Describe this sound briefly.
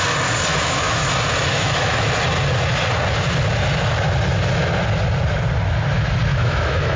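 Airbus A320's twin IAE V2500 turbofans spooling up to takeoff thrust.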